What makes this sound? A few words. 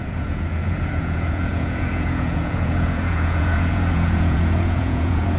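auto-rickshaw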